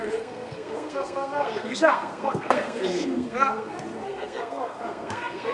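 Players' and onlookers' voices calling out and chattering, with two sharp knocks about two seconds in and shortly after.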